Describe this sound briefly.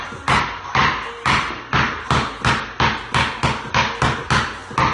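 Basketball dribbled on a bare concrete floor.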